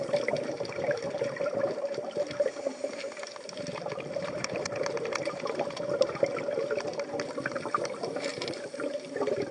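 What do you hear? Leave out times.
Scuba divers' exhaled bubbles rushing and gurgling from their regulators underwater, swelling in surges, over a steady hum.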